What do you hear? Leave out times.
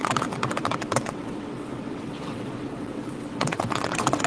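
Fast typing on a computer keyboard: rapid key clicks in long runs with a few short pauses, over a steady low hum.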